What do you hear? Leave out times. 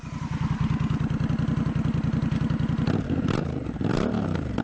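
Honda CMX1100 Rebel's parallel-twin engine through a Radiant Shorty GP slip-on exhaust: it passes close by and fades.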